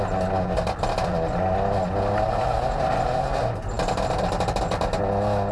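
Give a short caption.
A Peugeot 208 Rally4's turbocharged three-cylinder engine, heard from inside the cabin, revving up and down through repeated gear changes. Short cut-outs in the drive fall between the pulls, and a constant road-noise haze from the gravel runs under it all.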